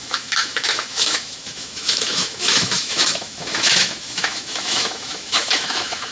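Energy drink cans and their packing being handled and unwrapped: faint rustling with scattered light clicks and knocks, the loudest about three and a half seconds in.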